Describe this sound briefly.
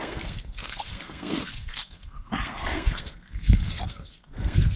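A slotted metal ice skimmer scooping slush and ice chips out of a freshly drilled ice-fishing hole, with water sloshing and trickling off it.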